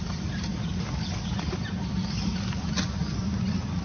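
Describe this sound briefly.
Outdoor ambience.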